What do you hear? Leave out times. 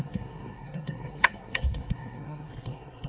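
Scattered clicks from a computer keyboard and mouse, several in quick pairs.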